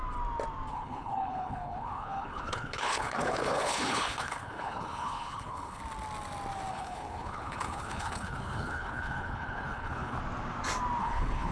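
An emergency-vehicle siren wailing in slow cycles, each a long fall in pitch followed by a quick rise and a held high note. About two and a half seconds in, a loud noisy clatter lasting over a second comes from a skateboard and a skater falling on concrete.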